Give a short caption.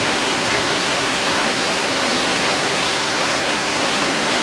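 Steady rush of a small forest waterfall.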